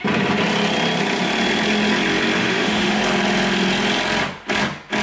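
Cordless impact driver driving a 2-inch screw through trim into a wall stud: it runs loud and steady for about four seconds, then gives three short bursts near the end as the screw is sunk into its countersunk hole. The loudness comes from the screw biting into the stud.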